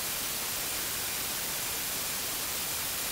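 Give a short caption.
Loud, steady static hiss with no other sound in it: the noise of a corrupted audio track, matching the garbled picture.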